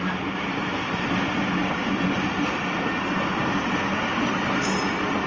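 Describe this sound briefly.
Pakistan Railways passenger coaches rolling past close by: a steady, loud rumble of steel wheels on the rails.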